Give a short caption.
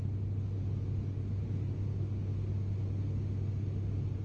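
Cabin drone of an ATR72-600's PW127 turboprop and six-blade propeller at climb power, heard from a seat beside the propeller: a loud, steady, deep hum that does not change.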